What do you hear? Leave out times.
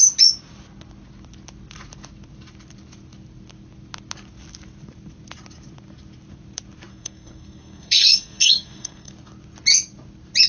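Rosy-faced lovebird chirping in rapid strings of sharp, high chirps.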